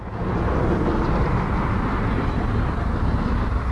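Steady background ambience with a low rumble, fading in at the start, like a field recording near traffic.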